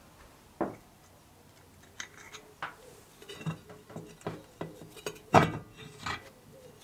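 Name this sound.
hammer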